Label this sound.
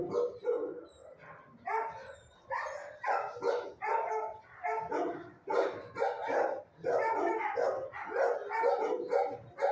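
dog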